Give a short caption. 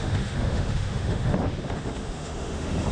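A Case Maxxum tractor pulls a Super Tatú disc harrow through the soil, making a steady heavy rumble of engine and discs churning earth.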